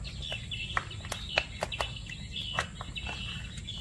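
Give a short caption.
Sharp clicks and cracks of mud crab shell being handled and prised apart by hand, with knife and shell knocking on a wooden board, while birds call in the background.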